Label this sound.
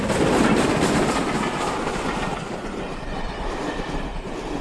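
steam train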